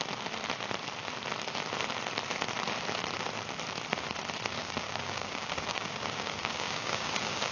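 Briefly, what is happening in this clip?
Heavy rain falling on a city street and sidewalk: a steady hiss with scattered drip taps.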